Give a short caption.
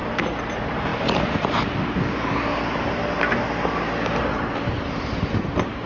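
A few sharp metal clicks from cotter pins being handled and pushed into the steel brackets of an RV ramp-deck rail, over a steady low hum.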